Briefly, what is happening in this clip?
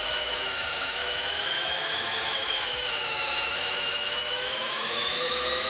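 Total TDLI2002E 20V cordless drill/driver in first gear, clutch bypassed in drill mode for full torque, driving an 8 x 240 mm screw into a wooden beam. Its motor whines steadily.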